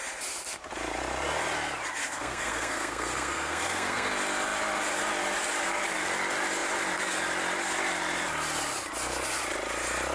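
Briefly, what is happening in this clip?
Hero Xpulse 200 4V's single-cylinder engine running under load on a rough off-road trail, the revs rising and falling with the throttle.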